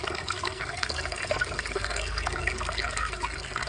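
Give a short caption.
Shallow woodland creek trickling steadily over stones and a small cascade between boulders.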